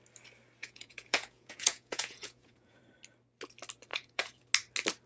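Plastic packaging crinkling and crackling as it is handled: irregular sharp crackles with a short lull about halfway through.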